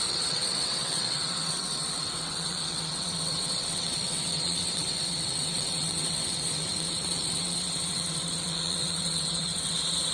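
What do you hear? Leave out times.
Ingersoll Rand VHP400WIR portable air compressor running steadily on its inline-six diesel engine, with a steady high-pitched whine over the engine note.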